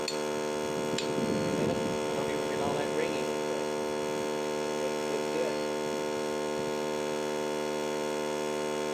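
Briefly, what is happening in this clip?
Steady electrical hum that does not change.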